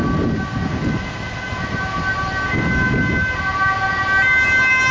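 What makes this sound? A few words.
siren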